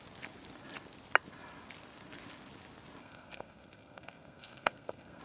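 Campfire crackling, with irregular sharp pops over a faint hiss, while a wooden spoon stirs lamb stew in a clay tagine set over the coals. The loudest pops come about one and a half seconds in and twice near the end.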